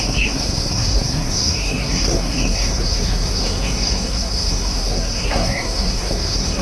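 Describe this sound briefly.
A steady, finely pulsing high-pitched insect chorus, with small birds chirping now and then.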